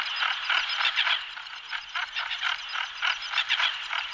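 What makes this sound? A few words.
animal calls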